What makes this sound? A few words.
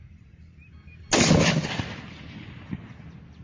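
rifle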